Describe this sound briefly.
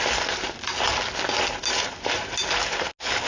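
Mixed nuts poured into a glass bowl, pieces of rice cake set in with tongs, and the mixture stirred with a wooden spoon: a run of small clicks, rattles and scrapes against the glass, in several short takes.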